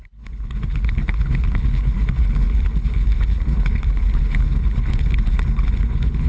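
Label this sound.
wind noise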